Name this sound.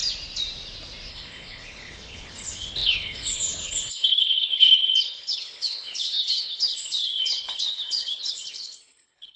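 siren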